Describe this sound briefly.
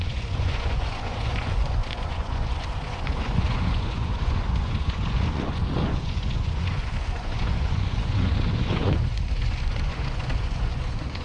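Wind buffeting the microphone of a camera on a moving bicycle: a loud, gusting low rumble.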